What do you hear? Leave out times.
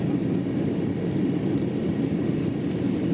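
Steady drone of an Embraer ERJ-195 airliner's twin turbofans and air flow heard from inside the passenger cabin, an even low rumble with a faint hum over it and no change in pitch or level.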